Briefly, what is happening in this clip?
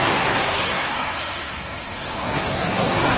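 Ocean waves washing onto a beach.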